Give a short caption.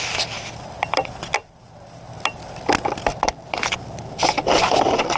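Handling noise from a camera and a plastic remote-control car body: a string of sharp clicks and knocks over scraping and rustling.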